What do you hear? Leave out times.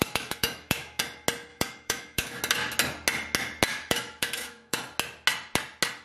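Hammer blows on a sheet-steel patch held over an oak former in a vise, folding a bend into the metal.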